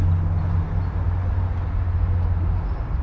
all the mornings of the ... - apr 25 2013 thu
25 April 2013, ~07:00